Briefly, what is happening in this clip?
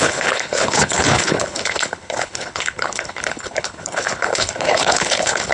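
Heavy black plastic drum liner crinkling and rustling as a person lowers his weight onto it where it is stretched between wooden poles as a camp bed.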